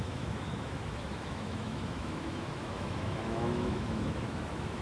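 Outdoor ambience: a steady low rumble, with faint wavering pitched sounds about two and a half to three and a half seconds in.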